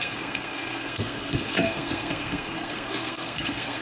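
Light clicks and knocks of a circuit board being seated in a PCB holder and its clamp arm being worked by hand: a few scattered taps, the loudest between one and two seconds in.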